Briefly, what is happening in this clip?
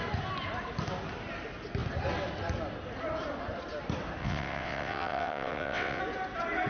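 Players' voices calling and chatting, with scattered dull thuds of a volleyball being hit and bouncing on the court floor in a large hall.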